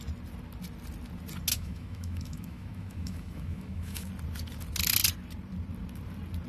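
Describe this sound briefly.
Hands handling a cardboard album box and picking at its tape seal: scattered scrapes, crinkles and taps.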